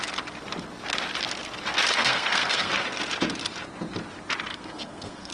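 Wet window tint film crinkling and rustling as it is handled and laid back onto the soapy rear glass, with scattered small clicks and one louder swish about one and a half seconds in.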